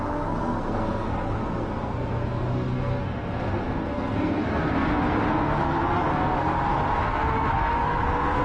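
Electric scooter's hub motors whining under hard acceleration. The whine climbs steadily in pitch from about halfway through, over a steady rush of wind on the chest-mounted microphone.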